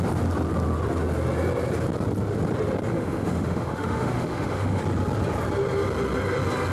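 Space Mountain roller coaster train rumbling steadily along its track, heard from on board.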